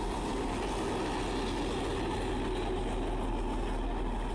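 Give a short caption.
Soviet M62 diesel locomotive running light past at close range: the steady, loud drone of its two-stroke V12 diesel engine together with the running noise of the wheels.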